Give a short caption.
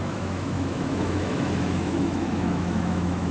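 Red Bengal flare burning with a steady hiss.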